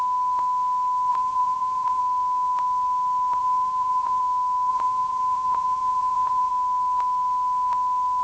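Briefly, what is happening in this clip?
Steady high sine tone of a television test-card transmission, one unbroken pitch.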